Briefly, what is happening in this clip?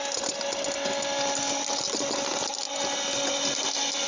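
Steady mechanical whine of a motor heard underwater, several held tones with the higher ones slowly bending in pitch, with scattered sharp clicks and taps of crabs' shells and legs against the wire crab trap.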